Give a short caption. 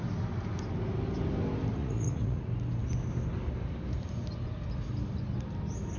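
Steady low engine rumble with a few short, high bird chirps.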